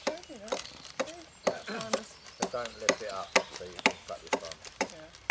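Knife whittling a wooden bow drill spindle: a run of short, sharp cuts, about three a second and unevenly spaced, as the end is carved into a taper.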